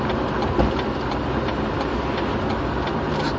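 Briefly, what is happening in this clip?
Steady road and engine noise of a vehicle cruising at highway speed, heard from inside the cabin, with a few faint light clicks.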